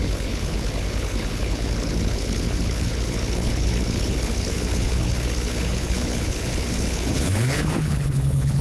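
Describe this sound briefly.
Yuneec Typhoon G quadcopter's electric motors and propellers buzzing, heard from the camera it carries, with steady rushing noise.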